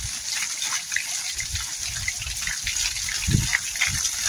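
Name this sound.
water jet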